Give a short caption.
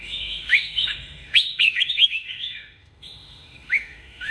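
Red-whiskered bulbul singing.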